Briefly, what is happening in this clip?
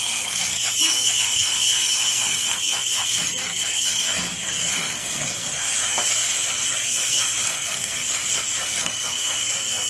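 Aerolatte handheld battery-powered milk frother running, its spinning whisk frothing milk in a glass with a steady high-pitched whir.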